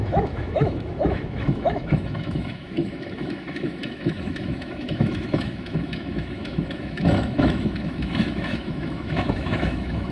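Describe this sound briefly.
Narrow-gauge train hauled by steam locomotive 764.431 running along the line, with exhaust beats and the clatter of wheels over the rails.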